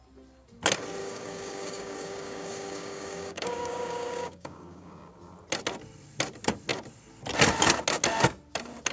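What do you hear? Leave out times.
Office printer at work: a steady motor whir.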